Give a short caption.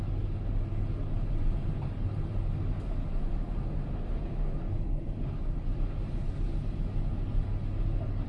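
Indesit front-loading washing machine spinning its drum with a steady low motor hum, held at a low spin speed because the load is unbalanced.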